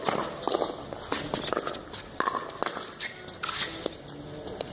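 Pickleball rally: paddles striking the plastic ball, a series of sharp pocks spaced about half a second to a second apart, with players' footsteps on the court.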